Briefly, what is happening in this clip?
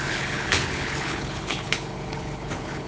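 Jinshao programmable pattern sewing machine stitching a quilting pattern at speed, the needle chattering in long runs that ease off between stretches, over a steady motor hum.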